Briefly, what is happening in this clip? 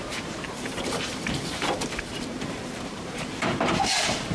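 A baby Japanese macaque clambering up a wooden hut wall.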